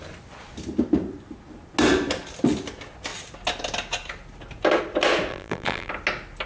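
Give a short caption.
Hand tools and metal parts clinking and clanking in short, irregular knocks and rattles.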